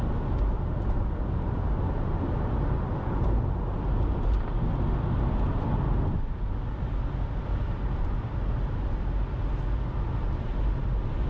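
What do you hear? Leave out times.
Steady low rumble of a car driving on city streets: road and tyre noise with engine drone.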